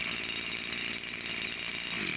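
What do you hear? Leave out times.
Tanaka 23cc two-stroke brush cutter engine revving up to a steady high-pitched full throttle.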